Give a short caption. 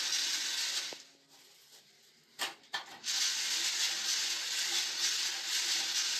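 Coffee beans rattling and hissing as they tumble in a hand-turned drum roaster over a wood-burning stove's fire. The sound is a steady dense rattle with fine ticks.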